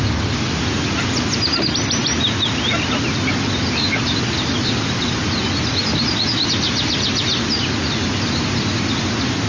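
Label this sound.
songbird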